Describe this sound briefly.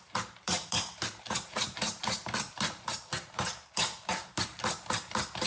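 A hand squishing and kneading a wet mixture of raw minced beef, egg and chopped leek in a stainless steel bowl.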